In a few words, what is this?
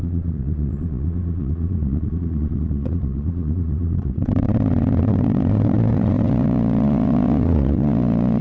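motorcycle engine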